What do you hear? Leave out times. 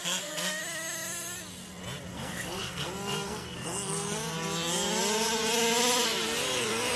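Radio-controlled off-road truck's small engine buzzing, its pitch rising and falling over and over as the throttle is worked, with a steadier engine note running underneath.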